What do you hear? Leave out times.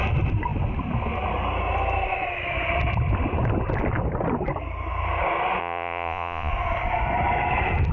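Remora Solo rotary hull-cleaning brush running underwater, scrubbing thick slime and algae off a boat's hull, its motor and spinning brush heard through the water.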